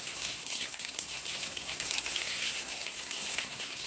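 Rain falling onto wet pavement and standing puddles: a steady hiss.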